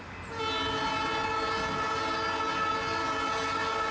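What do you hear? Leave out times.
Nathan P3 air horn on an EMD SD45 diesel locomotive sounding the grade-crossing pattern as the train approaches.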